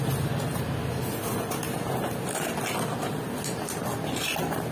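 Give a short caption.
Cardboard shipping box being opened by hand: irregular rustles, scrapes and taps of cardboard flaps and packaging.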